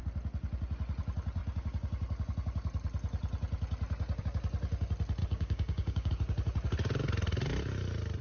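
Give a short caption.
Royal Enfield Continental GT's 535cc air-cooled single-cylinder four-stroke engine idling with an even, steady thump.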